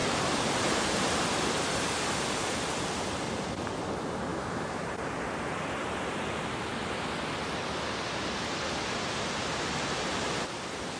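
Ocean surf breaking and washing up the beach: a steady rushing noise whose high hiss dims about three seconds in and slowly comes back.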